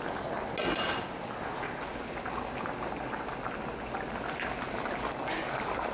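A pot on the stove bubbling at a steady boil, with two quick clinks of its lid about half a second in.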